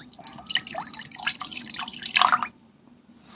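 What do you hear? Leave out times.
Juice glugging and splashing as it is poured from a plastic bottle into a ceramic bowl, with quick bubbly clicks and short rising gurgles.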